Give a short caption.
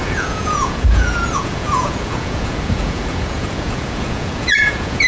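13-day-old Labrador puppies whimpering.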